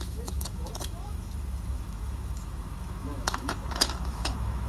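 Small plastic toy pieces clicking and tapping as they are handled and set down on a wooden floor: a couple of light clicks about half a second in, then a short cluster of sharper taps around the fourth second.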